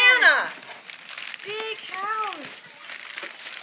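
Excited voices calling out wordless exclamations, a loud high one at the start and more around two seconds in, with wrapping paper crinkling faintly beneath.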